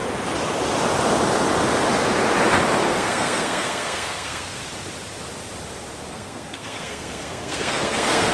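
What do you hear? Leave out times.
Ocean surf breaking on a sandy beach, a steady wash of noise that swells and fades.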